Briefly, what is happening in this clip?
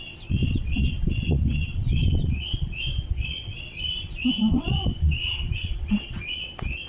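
A mother goat giving a few short, low bleats to her newborn kids, over the steady rapid chirping of insects.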